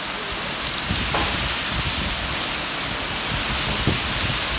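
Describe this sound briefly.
Heavy hurricane rain falling steadily, a constant hiss.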